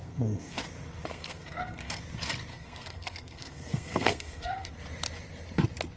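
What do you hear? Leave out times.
Small metal machinist tools (dial indicators, gauges and the like) clinking and clicking as they are handled, picked up and set down on a table, in a scattered series of sharp clicks.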